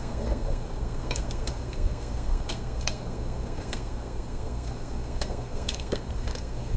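Light, scattered clicks and ticks of small metal and plastic carburetor parts being handled as a tiny spring and a plastic cap are fitted onto the end of a Weber 32/36 throttle linkage. A steady low hum runs underneath.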